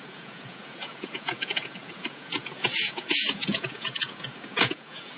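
Typing on a computer keyboard: a quick run of keystrokes, then one louder key click near the end.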